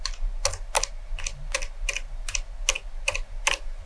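Typing on an FL Esports CMK75 mechanical keyboard fitted with fully lubed silent Lime switches. The keys are pressed one at a time at an even pace of about three a second, each giving a short, damped click.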